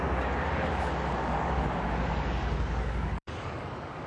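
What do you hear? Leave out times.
Street traffic passing: car engines and tyre noise.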